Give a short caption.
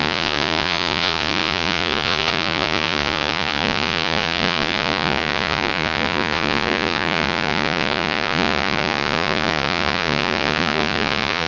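Heavy hailstorm with large hailstones and rain pelting the street and striking parked car bodies: a loud, steady, dense patter of countless small hits.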